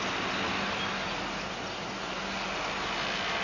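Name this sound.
engine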